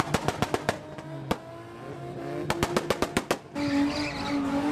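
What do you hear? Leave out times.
Car engine revving hard, its pitch rising and falling.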